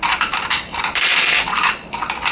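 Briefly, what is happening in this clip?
Camera accessories and small mounting hardware being handled close to the microphone: a run of light clicks and taps of metal and plastic.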